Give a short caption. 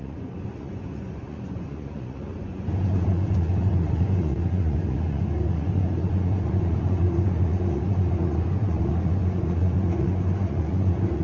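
Massey Ferguson 5S.145 tractor engine running steadily as it pulls a small square baler through straw.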